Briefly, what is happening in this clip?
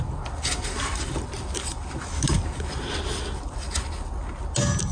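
A torque wrench and socket tightening a rear brake caliper bolt to 35 Nm, with scattered metal clicks and clinks.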